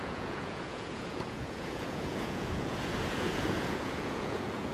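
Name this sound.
ocean waves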